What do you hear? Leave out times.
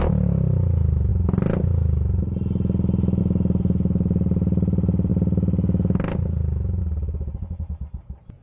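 Royal Enfield Classic 350 BS6 single-cylinder engine running through an aftermarket M6 exhaust silencer, in a sound test of that silencer.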